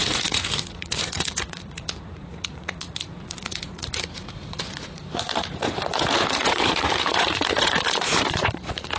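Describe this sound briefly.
Anti-static plastic bag crinkling and rustling in irregular bursts as the graphics card inside it is handled and unwrapped.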